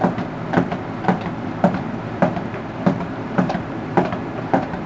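Juggling balls smacking into the hands as they are caught, a short knock about twice a second at an even pace, over a steady low hum.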